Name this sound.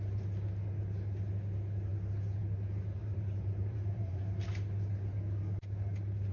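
machine hum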